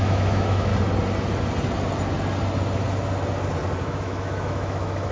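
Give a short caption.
Heavy diesel engine of road-building machinery running steadily with a deep hum.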